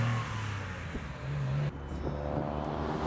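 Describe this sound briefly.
Sports car engines revving hard as several cars accelerate away one after another, among them a Porsche 911 and a Ferrari. Each engine note climbs steeply in pitch and dips back at the gear changes.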